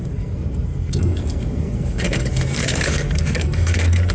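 Paper fast-food wrapper and bag crinkling and rustling as a burger is handled, in irregular crackles that grow busier about two seconds in, over a steady low hum.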